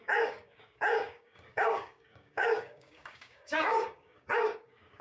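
A dog barking over and over, about seven sharp barks at an even pace a little quicker than one a second, with a slightly longer gap midway.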